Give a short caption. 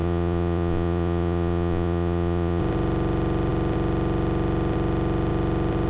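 A steady hum at one pitch over a faint low drone, unchanging throughout.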